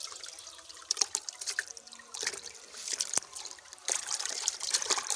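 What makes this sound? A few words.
water splashing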